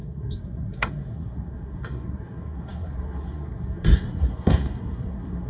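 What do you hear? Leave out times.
Footsteps and handling noise of a handheld phone: scattered light clicks and taps over a low rumble.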